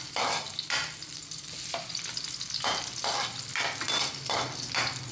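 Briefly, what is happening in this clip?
A cooking utensil stirring and knocking against a pan in a rapid series of sharp strikes over a low hum.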